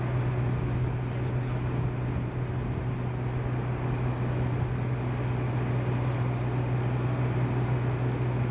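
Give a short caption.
Small engine running at a steady, constant speed, an even drone with no change in pitch.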